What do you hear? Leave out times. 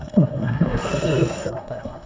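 Water gurgling and bubbling.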